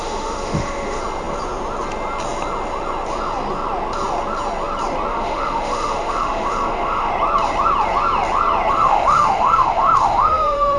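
Fire engine siren approaching and growing louder, sounding a fast rising-and-falling yelp. About ten and a half seconds in it switches to a single slow falling wail, which begins to rise again near the end.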